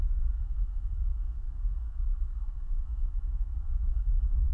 Atkočiškės, Lithuania, abandoned swing
former children house and some abandoned metallic swings from soviet era. I placed contact mics on the chaind holding the chair. absolutelly windless evening. but still - the microphes are immersing us into this silence of the object that is no silent...LOW FREQUENCIES
13 August, 18:30